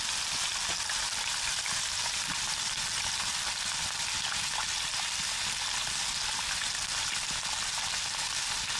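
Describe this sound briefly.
Skin-on brook trout frying skin side down in lard in a metal pan on a grate over a campfire: a steady sizzle with many small pops and crackles.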